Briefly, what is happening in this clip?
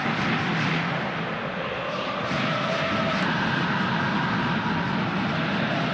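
Steady stadium crowd noise from the stands at a football match.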